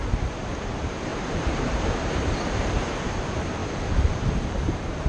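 Steady wash of ocean waves breaking against pier pilings, with wind gusting on the microphone as an uneven low rumble.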